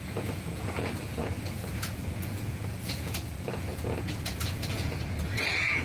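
City bus running, heard from inside the cabin: a steady low engine and road rumble with scattered rattles and clicks, and a brief sharper noise near the end.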